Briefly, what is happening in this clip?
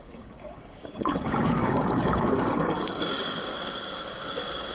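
A scuba diver breathing through a regulator underwater, heard through a waterproof camera housing.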